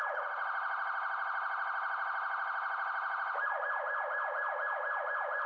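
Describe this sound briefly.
Emergency-vehicle siren switching between tones.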